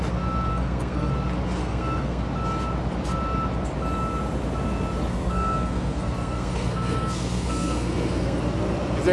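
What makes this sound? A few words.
truck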